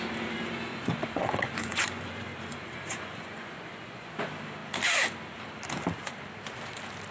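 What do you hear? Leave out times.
Cellophane gift wrap crinkling in short crackly bursts as it is handled.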